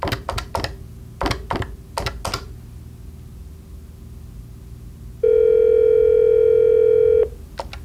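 A telephone call being placed: a scatter of clicks, then one two-second ringing tone heard over the line. A few more clicks and a short higher beep follow as the call goes through.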